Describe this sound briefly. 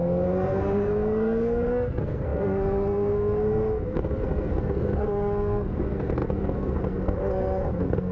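Motorcycle engine under way.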